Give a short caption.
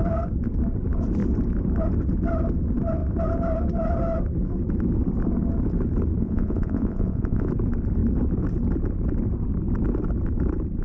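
Mountain bike descending a rough trail, heard from a camera on the bike or rider: steady wind rumble on the microphone and constant rattling and clattering of the bike over the ground.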